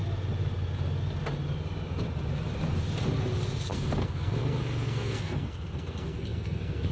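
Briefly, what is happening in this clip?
Off-road vehicle's engine running at crawling speed, heard from inside the cab, its low drone rising and falling as it works over a muddy trail.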